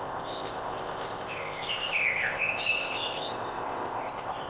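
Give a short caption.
Outdoor ambience: birds chirping and trilling at intervals over a steady background hiss.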